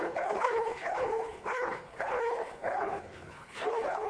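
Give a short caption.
Chocolate Labrador retriever barking in rapid, almost unbroken runs of short barks and yelps, with only brief pauses.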